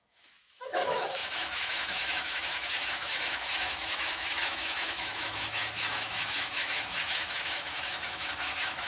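Hand sanding of the primed sheet-metal door jamb and rocker on a Chevrolet C10 truck cab, a sanding pad rubbed back and forth in quick, even strokes. It starts about half a second in.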